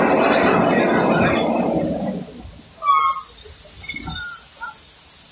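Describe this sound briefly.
Bus engine and road noise heard from inside the bus.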